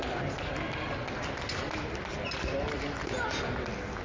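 Table tennis balls clicking off tables and bats at irregular intervals, over background voices.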